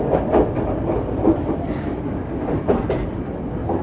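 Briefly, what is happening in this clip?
Passenger train running on the rails, heard through an open coach doorway.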